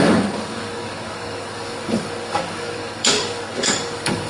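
Steel spanner and tooling clanking on a CNC lathe's toolpost during a tool change: one loud ringing metal clank at the start, then several lighter metallic clicks and clinks.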